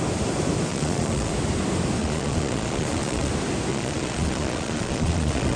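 Ocean surf breaking against rocks, a steady wash of noise that swells now and then, with wind buffeting the microphone.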